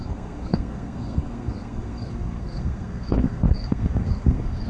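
Insect chirping in an even rhythm, about two short high chirps a second, with a few sharp knocks about three and a half seconds in.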